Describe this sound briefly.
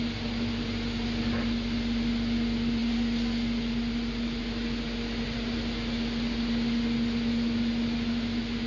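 Steady cabin noise inside the airport rail link's electric train under way: an even rumble with a constant droning hum.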